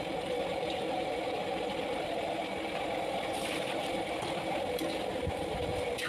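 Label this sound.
cooking utensil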